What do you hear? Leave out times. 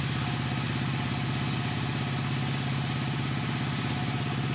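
Engine of a tractor-mounted sawmill running steadily at an even speed, with a constant low hum and no pauses.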